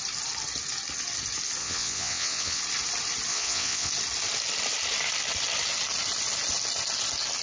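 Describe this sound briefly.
Flour-dredged chicken pieces frying in hot oil in a pot, a steady sizzle throughout. Occasional short knocks of utensils and handling break through it.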